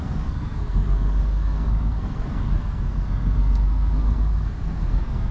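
Inside a MAN lorry cab: the diesel engine's steady low rumble and road noise as the truck moves slowly.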